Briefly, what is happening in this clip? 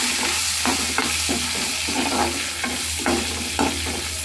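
Oil and ghee sizzling in a metal kadai as a tempering of mustard seeds, cumin, pepper, ginger and curry leaves fries.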